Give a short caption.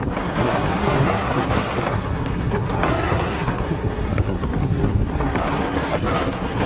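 Loud, steady wind rush on an action camera's microphone on a moving Honda CBR600F motorcycle, covering the engine note.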